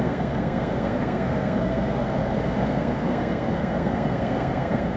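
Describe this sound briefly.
Steady low rumble of ship engines.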